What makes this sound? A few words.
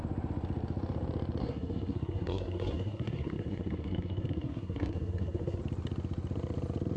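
ATV engine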